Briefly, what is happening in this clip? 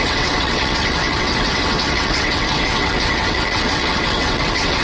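Diesel engine of an FS D.345 locomotive running steadily, heard up close inside the engine compartment. It is loud and even.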